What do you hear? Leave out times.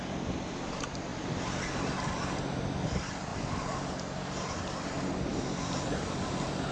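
Wind buffeting the microphone over choppy sea water washing and slapping around a kayak.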